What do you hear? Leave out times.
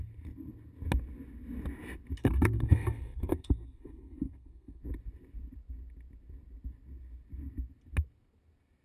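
Knocks and low bumps of the camera being handled and fixed on the car.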